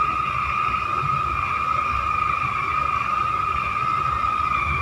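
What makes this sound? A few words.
hair curler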